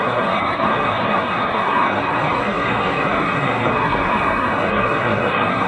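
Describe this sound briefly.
Korail 8200 series electric locomotive standing with its power on, giving off a faint, steady electric hum with several high, even tones.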